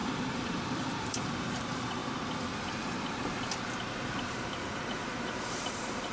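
Steady low rumble of a car's engine and tyres heard from inside the cabin as the car rolls slowly along, with two faint ticks. The sound cuts off suddenly just before the end.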